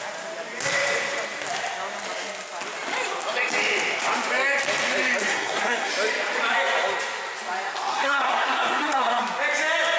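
Voices shouting and calling across a reverberant sports hall, with the sharp thuds of a ball being kicked on the hard indoor court, about half a second in and again around four and a half seconds in.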